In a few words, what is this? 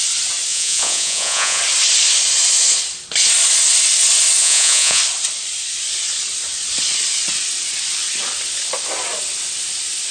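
cutting torch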